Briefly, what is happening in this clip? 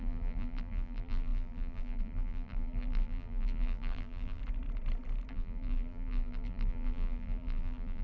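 Bicycle riding on a paved street, heard through a handlebar-mounted camera: a steady low rumble of wind and road vibration, with scattered sharp clicks and ticks.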